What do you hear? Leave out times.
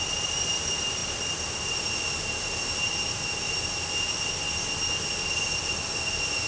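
Price Induction DGEN 380 turbofan running on a test bench: a steady high turbine whine over a rush of air.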